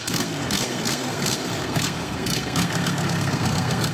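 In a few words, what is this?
diesel engine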